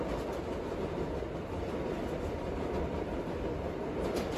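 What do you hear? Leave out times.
Vintage R1/R9 subway cars running at speed, heard at the car's end door: a steady rumble of wheels on rail with clickety-clack over the rail joints and a few sharp clicks.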